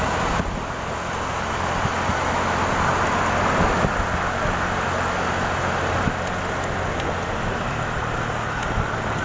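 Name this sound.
siren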